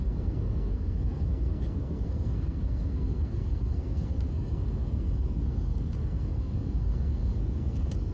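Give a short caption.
Steady cabin noise of an Airbus A321neo airliner descending on approach, heard from a window seat over the wing: a deep, even rush of airflow and engine noise.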